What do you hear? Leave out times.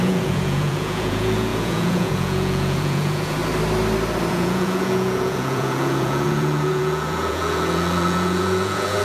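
Mitsubishi Lancer Evolution X's turbocharged 2.0-litre four-cylinder, fitted with a BorgWarner EFR 7163 turbo, run on a chassis dyno.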